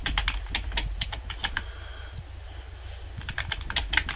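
Typing on a computer keyboard: quick runs of key clicks, easing off for about a second and a half midway, then picking up again near the end.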